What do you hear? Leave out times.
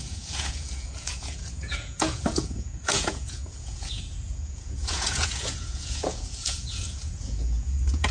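Leaves rustling and plant stems snapping as leafy vines and branches are pulled and broken by hand, with about five sharp snaps standing out.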